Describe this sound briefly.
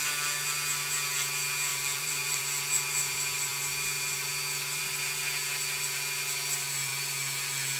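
Handheld rotary tool running steadily at high speed, a small orange wheel on its mandrel working over a zinc-plated die-cast metal toy car body. A few short sharp ticks cut through the steady whine.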